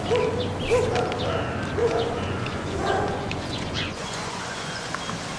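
A dog barking repeatedly, about once a second, with birds chirping. Both stop abruptly about four seconds in, leaving quieter outdoor background.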